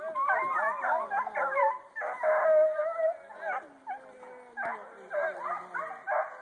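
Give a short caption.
A pack of hunting hounds baying and howling.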